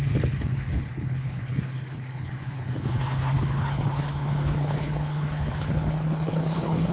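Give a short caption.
Sports car engine running as it drives the circuit, heard from trackside: a steady engine note that climbs slowly in pitch as the car accelerates.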